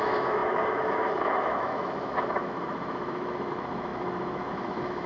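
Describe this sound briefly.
Metal lathe running, a steady mechanical hum with a gear whine.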